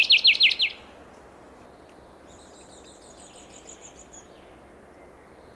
Am Freibad, Bad Berka, Deutschland - Under Woodland
*Recording in AB Stereophony.
Prominent bird vocalization, scattered bird calls and distant drones of cars.
Recording and monitoring gear: Zoom F4 Field Recorder, RODE M5 MP, Beyerdynamic DT 770 PRO/ DT 1990 PRO.